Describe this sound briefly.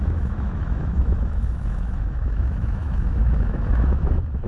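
Steady low rumble of road and wind noise picked up by a small camera taped to the front bonnet of a moving VW Beetle driving in traffic.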